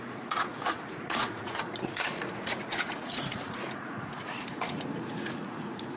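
Scattered light clicks and clatters of small hard objects, a rapid string of them in the first three and a half seconds, then only a few faint ticks.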